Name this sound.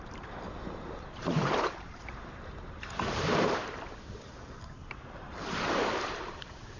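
wading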